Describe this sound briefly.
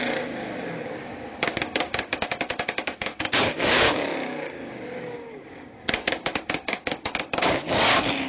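Chevrolet Camaro revving against a two-step launch-control limiter.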